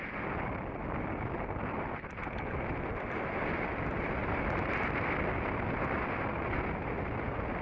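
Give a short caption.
Wind noise from the airflow of a hang glider in flight rushing over the microphone of a camera mounted on the glider.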